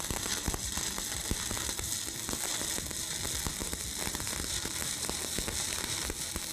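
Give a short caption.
Stick (shielded metal arc) welding arc burning a 7018 electrode across a steel plate: a steady, even crackle and sizzle full of tiny pops, from a rod held at a short arc length.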